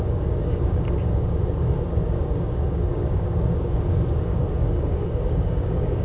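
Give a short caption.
Steady low background rumble of room noise, with a few faint light ticks scattered through it.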